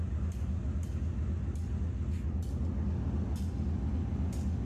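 Diesel locomotive engine running close by: a loud, steady low rumble, with short high hisses now and then.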